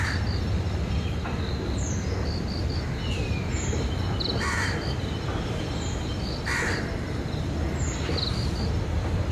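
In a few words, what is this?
crow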